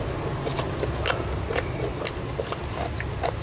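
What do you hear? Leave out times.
Dishes and cutlery clinking and knocking at an irregular pace, as at a meal being eaten, with short stretches of faint voices.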